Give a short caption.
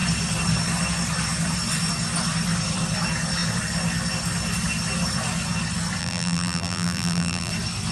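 A steady low hum, like an engine running.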